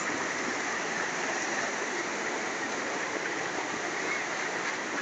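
Steady rushing of a small stream cascading over rocks.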